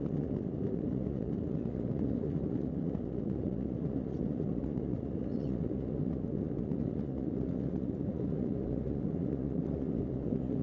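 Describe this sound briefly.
Airbus A320-200's jet engines at takeoff thrust, heard from inside the cabin: a loud, steady low roar through the takeoff run and into the initial climb.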